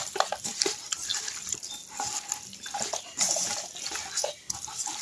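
Hands squishing and kneading raw chicken pieces coated in mustard oil and turmeric in a steel bowl: irregular wet squelches and small slaps.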